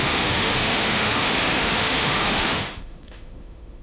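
Steady rushing hiss of water that stops abruptly about three seconds in, leaving near silence.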